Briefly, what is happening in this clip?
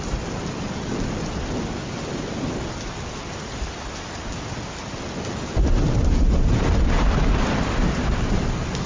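Heavy rain pouring steadily, with rolling thunder.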